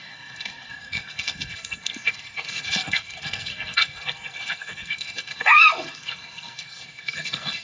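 Two dogs playfighting: scuffling on concrete and panting, with one loud, short yelp about five and a half seconds in that rises and then drops sharply in pitch.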